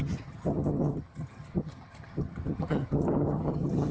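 Loud, wet eating sounds as a man bites into and chews a mouthful of cooked lobster tail meat, with a louder burst about a second in and again near the end.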